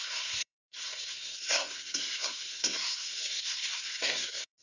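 Food sizzling in hot oil in a pan while a spatula stirs it, with several short scrapes against the pan. The sound cuts out to silence twice for a moment.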